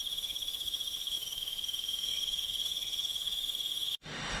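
Insects trilling: one steady, rapidly pulsing high trill that cuts off sharply about four seconds in, giving way to faint outdoor background noise.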